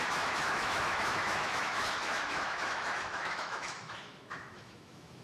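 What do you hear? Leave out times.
Audience applauding.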